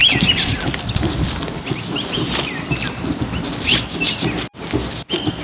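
Small birds chirping faintly in short, repeated calls, with soft footsteps on dry grass.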